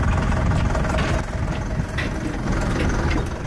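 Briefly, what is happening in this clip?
John Deere 6920 tractor's diesel engine running steadily, with scattered metal clanks and knocks as the air seeder's folded wings are lowered hydraulically.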